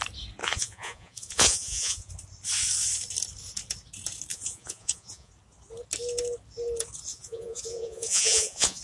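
LEGO Technic pieces being handled and pressed together: plastic pins and beams clicking and snapping, with a loud snap about a second in and another near the end, and rustling of the parts between.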